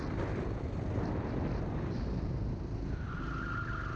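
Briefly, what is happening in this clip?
Go-kart engine running hard at racing speed, its note rising and falling with throttle through the corners.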